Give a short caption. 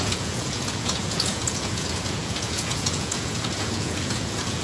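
Light rain pattering, with scattered drops ticking on nearby surfaces over a steady low background rumble.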